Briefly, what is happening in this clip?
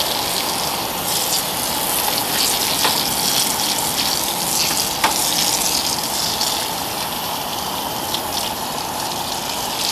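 Pressurized pump foam sprayer hissing steadily as it lays cleaner foam over an engine bay.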